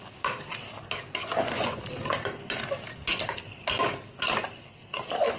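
Metal spatula scraping and knocking against the inside of a pressure cooker as mutton pieces coated in chilli powder and salt are stirred and mixed, in irregular strokes of one to two a second.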